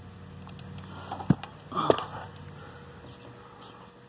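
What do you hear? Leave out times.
Handling noise: a few sharp clicks and knocks as a phone is moved around under an outdoor heat-pump unit, over a faint steady hum.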